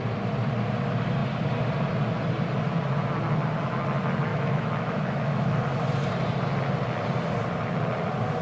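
A field of IndyCar open-wheel race cars with Honda V8 engines circling the oval in formation, their many engines blending into one steady drone.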